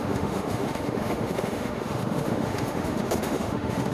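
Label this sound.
lawn mower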